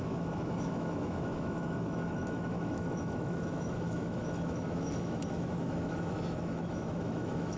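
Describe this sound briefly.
Airbus A330-300 heard from inside the cabin over the wing as its Rolls-Royce Trent 700 engines spool up for takeoff.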